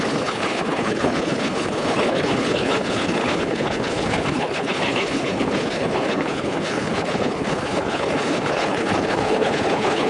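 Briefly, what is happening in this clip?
Steam-hauled passenger train running on the rails: a steady, loud rumble of wheels on track with clickety-clack over the rail joints.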